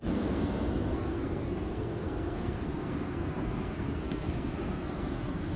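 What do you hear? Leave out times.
Steady rush of turbulent river water churning against shoreline rocks, mixed with wind on the microphone.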